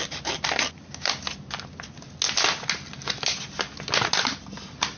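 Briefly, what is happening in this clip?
Foil-lined plastic tea pouch being opened and crinkled by hand as a pyramid tea bag is pulled out.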